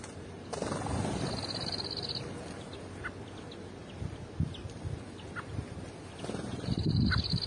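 Small finches calling at a drinking pool: two rapid high trills about a second long, one early and one near the end, and a few short chip notes. Low rustling bumps run beneath, loudest near the end.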